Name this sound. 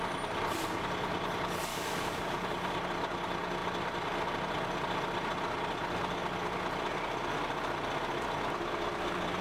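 truck engine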